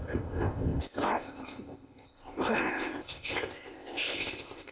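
A pet animal calling: one loud call about a second in, then a run of further calls on and off.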